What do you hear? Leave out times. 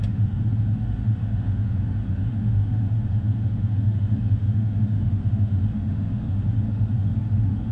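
Airbus A350's Rolls-Royce Trent XWB turbofan engines and airflow in the climb after takeoff, heard from inside the cabin as a loud, steady low rumble.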